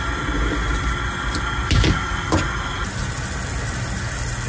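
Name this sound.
cooking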